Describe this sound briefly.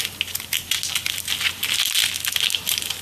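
Adhesive tape being picked at and peeled off a bundle of coiled fireworks fuse: irregular crinkling, ticking and tearing.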